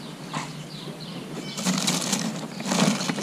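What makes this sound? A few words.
rustling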